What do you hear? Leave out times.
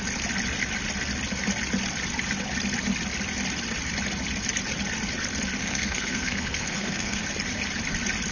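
Shallow water flowing in a thin sheet over cobblestone paving and fallen leaves, making a steady, even running-water sound.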